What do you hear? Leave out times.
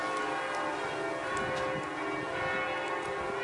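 Several large church bells ringing at once in a full peal, their sustained tones overlapping into a continuous ringing wash.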